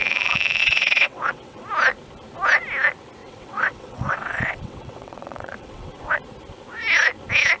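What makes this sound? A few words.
frog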